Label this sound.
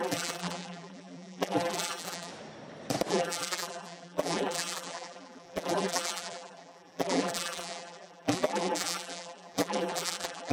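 fireworks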